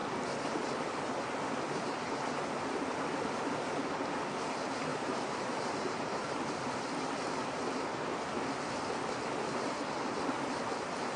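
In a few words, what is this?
stream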